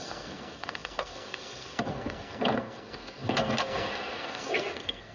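Steel tow-ball-mounted motorcycle carrier being handled and fitted onto a car's tow ball: a series of metal knocks and clicks, several of them close together a little past the middle.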